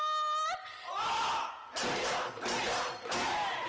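A woman's held sung note breaks off just under a second in. It gives way to a group of men shouting Bihu cries in about four loud bursts.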